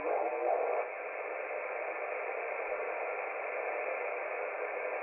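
11-metre CB radio receiver hissing with steady static between transmissions, its sound cut off below about 200 Hz and above about 3 kHz; a garbled scrap of a voice comes through in the first second.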